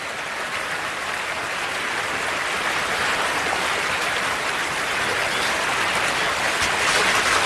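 Steady rush and splash of a fast-flowing salmon creek, growing slightly louder and busier near the end.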